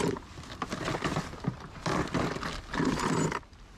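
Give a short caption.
Irregular clicks, knocks and scrapes of fishing tackle being handled: a hard plastic tackle case opened and a clear plastic lure box lifted out.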